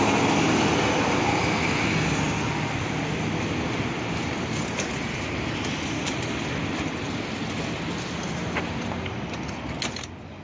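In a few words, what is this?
traffic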